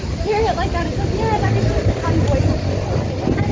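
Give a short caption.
Voices of passers-by talking, none of it close or clear enough to make out.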